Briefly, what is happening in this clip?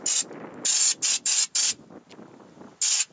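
Compressed-air Schutz-type spray gun blasting U-POL Raptor bedliner out of its screw-on bottle in short trigger bursts of hissing spray.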